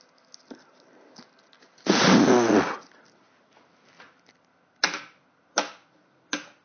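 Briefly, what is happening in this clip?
Plastic segments of a Target Corona dartboard ring light being handled and fitted.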